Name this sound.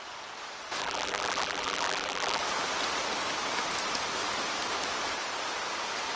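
waterfall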